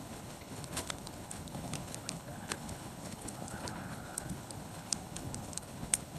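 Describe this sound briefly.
Wood campfire crackling, with sharp pops and snaps at irregular intervals over a faint steady background.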